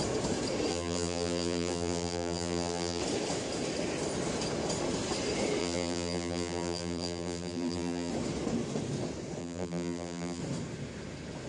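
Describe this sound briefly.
PKP Intercity passenger coaches of a departing train rolling past at close range, their wheels clattering over the rail joints, with a few short, faint wheel squeals.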